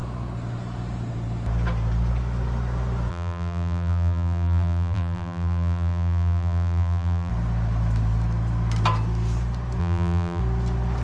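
ASV compact track loader's diesel engine running steadily as the machine travels over the log road carrying a log. A sharp knock comes about eight and a half seconds in, and a few more knocks at the very end.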